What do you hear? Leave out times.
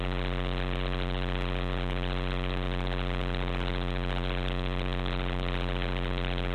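Electric motor and rotors of an HK-500GT radio-controlled helicopter running at a steady speed, picked up by a camera mounted on the airframe: a constant whine made of many even tones over a rushing noise.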